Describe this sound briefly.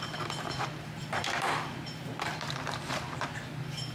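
Eggs being lifted from a clear plastic clamshell carton and set into a plastic egg tray: irregular light clicks and taps of egg shell and plastic, a few louder knocks among them, over a low steady hum.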